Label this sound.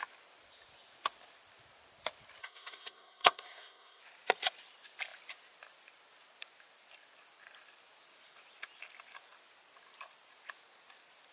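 chopping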